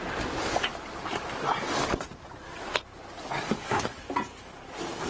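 Knocks and scrapes against a small boat's side as a big common skate is hauled aboard with gaffs, over a steady low rumble of wind and sea. The sharpest knock comes about two and a half seconds in.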